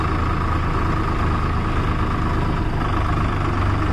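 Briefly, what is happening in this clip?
Swaraj 744 FE tractor's three-cylinder diesel engine running steadily at low revs, heard from the driver's seat as the tractor moves slowly.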